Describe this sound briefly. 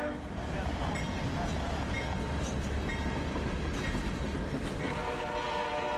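CSX freight train of refrigerated boxcars rolling past, a steady low rumble with clatter from the wheels over the rail joints.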